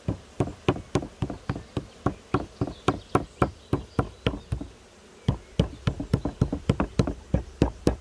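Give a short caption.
Wooden mallet pounding slices of raw lamb fat flat on a round wooden chopping board.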